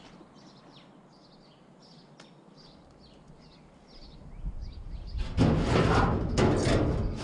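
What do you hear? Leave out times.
Small birds chirping over a quiet background.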